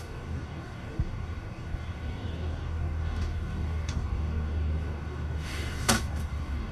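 Steady low engine-like rumble, with two sharp clicks, one just after the start and one about six seconds in.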